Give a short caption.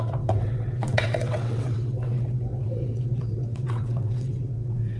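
Small plastic clicks and handling noise as motor sensor-wire connectors are pushed into the ESC's ports.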